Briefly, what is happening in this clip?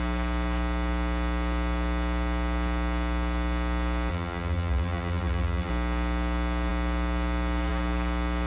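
Steady electrical mains hum: a low buzz with a stack of higher tones above it, unchanging in level.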